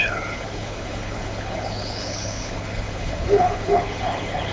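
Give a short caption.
Daytime birdsong.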